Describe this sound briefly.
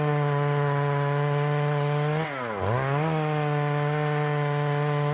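Stihl MS 382 two-stroke chainsaw cutting into a log at high revs.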